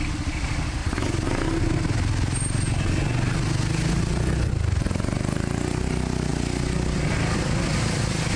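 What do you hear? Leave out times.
Suzuki ATV engine revving under load as the quad churns, bogged in a deep mud hole.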